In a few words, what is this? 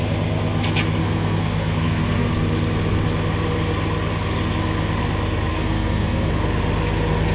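riding mower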